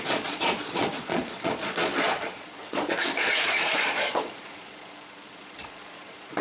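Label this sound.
knife cutting meat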